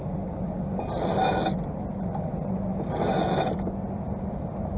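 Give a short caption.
Deck winch being cranked to hoist a person up a sailboat's mast on a halyard.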